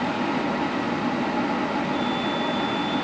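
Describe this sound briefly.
110-volt electric quartz space heater running, with a steady fan whir and hum.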